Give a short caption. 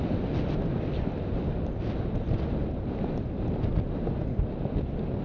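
Wind rushing over the microphone of a rider's camera as the horse gallops cross-country.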